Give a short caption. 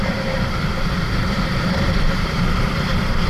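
Motorcycle riding at steady speed: wind buffeting the camera microphone over the running of the engine and the tyres on the road.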